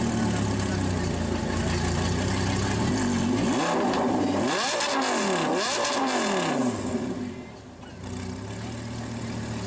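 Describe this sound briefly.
Lamborghini Gallardo LP560-4's V10 idling through an Armytrix valvetronic exhaust with the valves open.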